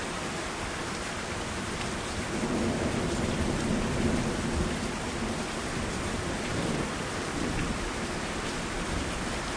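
Steady rain falling, with a low rumble of thunder swelling about two and a half seconds in and fading out a few seconds later.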